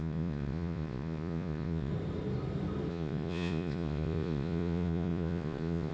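A steady low machine hum, with a brief scratchy rustle about three and a half seconds in.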